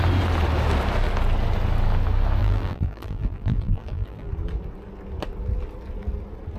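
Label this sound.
pickup truck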